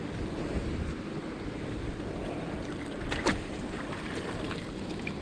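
Steady wind noise on the microphone while a magnet-fishing rope is worked in a canal, with one sharp knock a little past halfway.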